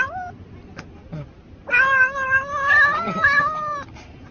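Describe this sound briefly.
Domestic cat yowling and meowing in long, drawn-out calls whose pitch wavers up and down, about eight bouts in all with short pauses between them.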